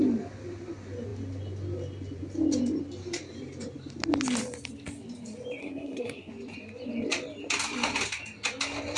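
Domestic pigeons cooing repeatedly in low, rolling calls, with scattered sharp clicks in the second half.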